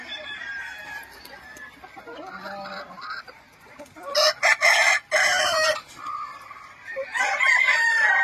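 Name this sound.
chicken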